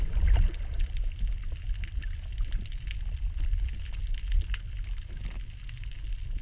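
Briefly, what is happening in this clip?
Underwater sound through a submerged camera.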